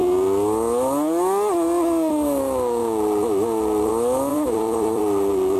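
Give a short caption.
Motorcycle engine running on a winding road, its pitch rising and falling with the throttle.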